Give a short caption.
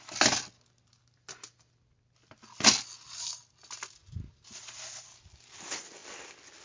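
Clear plastic bags of beads crinkling and rustling as they are handled, in irregular bursts with a few sharper crackles.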